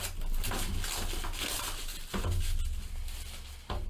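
Cellophane shrink-wrap being slit and torn off a sealed trading-card hobby box, a run of quick crinkling rustles. A dull knock of the box against the table comes about two and a half seconds in, and another near the end.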